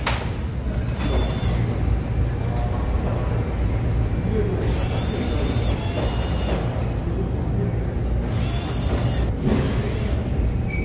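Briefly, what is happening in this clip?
Cordless drill-driver running in several short bursts, its motor whine rising and falling as it drives screws into a sheet-metal enclosure and mounting bracket. A few sharp knocks of metal parts are heard in between, over a steady low hum.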